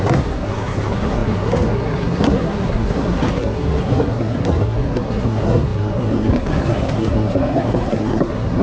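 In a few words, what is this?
motorboat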